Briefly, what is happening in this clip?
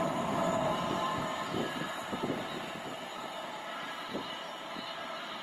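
Freight train of high-sided box wagons rolling away, fading as the last wagons pass. Its wheels are squealing, with several steady high tones over the rumble of the wheels on the rail.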